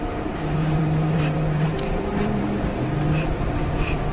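Charcoal pencil scratching on drawing paper in a series of short, quick strokes as the drawing is shaded.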